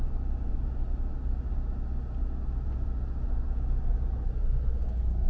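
Adria Sonic Supreme motorhome driving: a steady, low road-and-engine rumble with no change in pace.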